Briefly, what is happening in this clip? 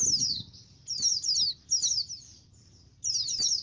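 A flock of white-eyes (pleci) chirping together: many rapid, overlapping, high-pitched twittering calls, pausing briefly a few times.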